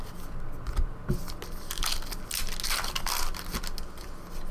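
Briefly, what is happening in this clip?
Trading-card pack wrappers tearing and crinkling as packs are opened by hand, in several separate bursts, with the light rustle of cards being handled between them.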